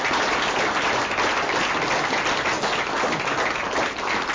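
Audience applauding loudly, a dense patter of many hands clapping, some of them right beside the microphone.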